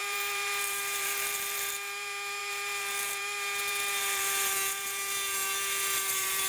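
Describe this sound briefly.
Dremel Stylus cordless rotary tool running at a steady high whine while its cut-off wheel grinds through a thin metal rod.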